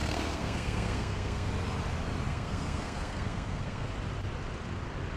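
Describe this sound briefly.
City street traffic ambience: a steady low rumble of vehicles.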